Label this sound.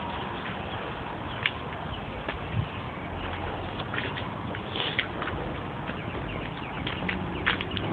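outdoor ambience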